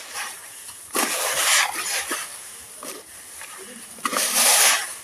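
Hands squeezing and crumbling damp sand clumps in a bowl: two gritty crunching bursts, one about half a second in and one near the end, with small crackles and clicks between them.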